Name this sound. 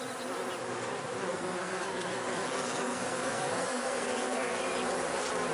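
honeybee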